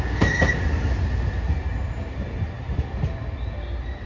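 Limited-express diesel railcar train arriving along a station platform: a steady low rumble of engines and wheels, with a couple of wheel knocks and a faint squeal about half a second in, slowly fading as it slows.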